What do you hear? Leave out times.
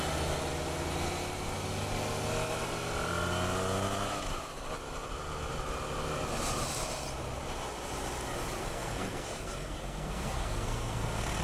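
Benelli 302R motorcycle's 300 cc parallel-twin engine running under way.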